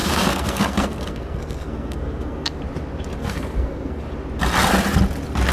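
Pepper plant leaves rustling and crinkling as hands work through the foliage, with sharp snips of small scissors cutting off flower buds, one about half a second in. A second stretch of rustling and snipping comes near the end.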